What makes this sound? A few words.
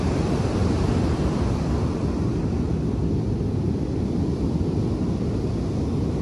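ocean surf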